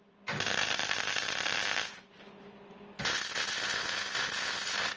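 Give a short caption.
Electric arc welding on steel, done in four runs: a crackling sizzle each time the arc is struck. The first run is short and spattery.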